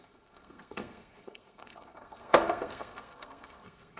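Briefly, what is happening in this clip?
Plastic front bumper cover of a VW Golf R Mk7 being worked free and pulled off the car: a few scattered knocks and clicks of plastic.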